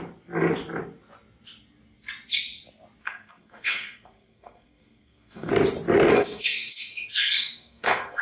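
Baby monkey screaming in fright: a few short shrill screams, then a longer run of loud, high screams in the second half.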